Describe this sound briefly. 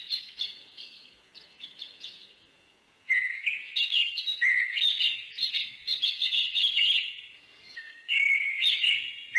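Lovebird chirping in quick, dense runs of high chirps.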